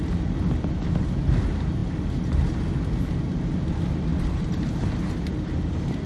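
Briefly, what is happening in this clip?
Steady low rumble inside the cabin of a Singapore Airlines Airbus A350 on the ground after landing, from its Rolls-Royce Trent XWB engines and the aircraft rolling, with a few faint knocks.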